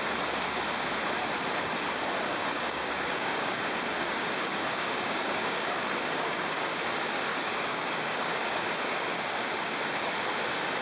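Waterfall cascading over rock terraces, heard close up: a steady, loud rush of white water.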